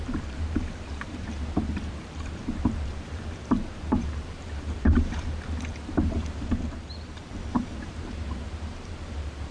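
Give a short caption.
Kayak paddling: irregular knocks and splashes from a paddle dipping and bumping against the kayak, over a steady low rumble.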